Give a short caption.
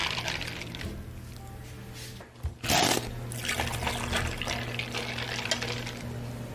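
Milk and milk tea poured from a plastic pitcher into plastic cups of ice, in several separate pours. Between the pours come a few sharp knocks against the steel counter.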